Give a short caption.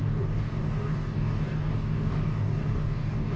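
Farm tractor engine running steadily under load.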